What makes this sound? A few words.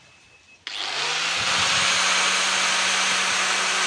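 angle grinder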